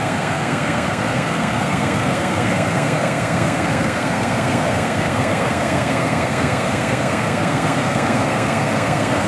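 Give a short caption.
River rapids rushing over stepped rock ledges: a steady, loud, unbroken rush of white water.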